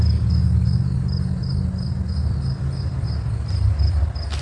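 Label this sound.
insect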